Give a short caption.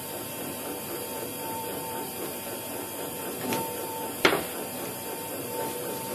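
A milling machine's spindle runs steadily while a 5 mm slot drill cuts a through-slot in a clamped metal mould plate, making a continuous machining whine with a few held tones.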